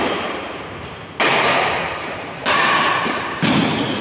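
Badminton rackets striking a shuttlecock three times in a doubles rally. Each hit is a sharp crack followed by a long echo that dies away over about a second in the large hall.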